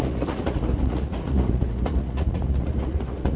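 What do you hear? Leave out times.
Passenger train running at speed, heard from outside the carriage window: a steady rumble and rushing noise, with the clickety-clack of the wheels knocking over the rail joints.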